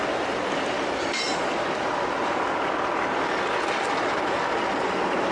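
Distant BNSF freight train rumbling steadily as its diesel locomotives and cars roll along a steel bridge. A sharp metallic clink sounds about a second in.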